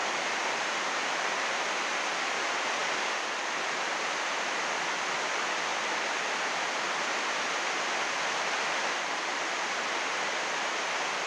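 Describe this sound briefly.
Heavy rain falling on a greenhouse roof of 80-micron UV plastic sheeting, a steady, even hiss with no single drops standing out.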